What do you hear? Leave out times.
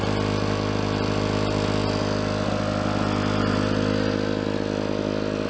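1973 Lawn-Boy 5239B mower's OMC D-408 two-stroke engine running steadily.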